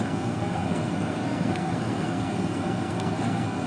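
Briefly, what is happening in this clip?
Silicone spatula knocking against a stainless steel mixing bowl.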